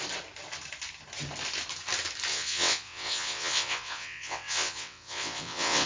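Plastic packet of grated cheese crinkling as it is handled and opened, a run of short, irregular rustles.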